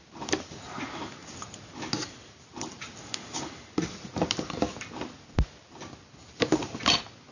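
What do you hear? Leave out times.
Hands handling things at close range: scattered soft rustles, knocks and taps.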